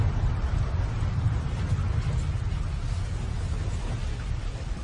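Loud, deep rumbling noise with a fainter hiss above it, easing off slowly.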